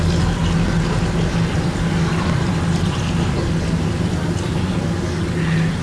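Steady low background hum with a faint hiss, unchanging throughout.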